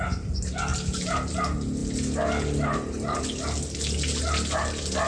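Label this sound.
water tap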